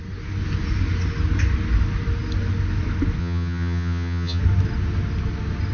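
Steady low background rumble of scene ambience, with a few faint ticks, cutting in suddenly from silence just after the start.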